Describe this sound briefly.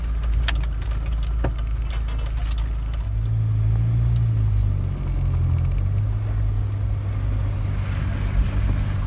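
Jeep engine heard from inside the cab while crawling along a bumpy dirt and sand trail, its note rising and falling several times with the throttle. Scattered knocks and rattles from the body and loose items as the Jeep goes over bumps.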